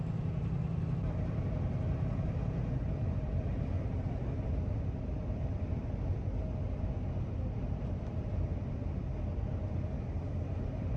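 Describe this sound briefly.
Semi truck travelling down the road: a steady, loud low engine and road drone.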